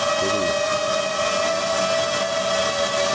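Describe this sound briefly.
Small quadcopter drone's electric motors and propellers whirring in flight, a steady high-pitched whine that wavers slightly in pitch.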